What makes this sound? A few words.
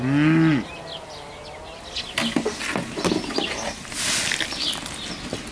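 cow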